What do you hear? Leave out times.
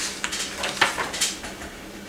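Pages of a cookbook being turned and leafed through: a series of short papery swishes and rustles.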